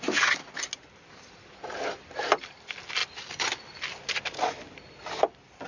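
Irregular handling noises: short knocks, scrapes and rustles, a few a second, cutting off suddenly near the end.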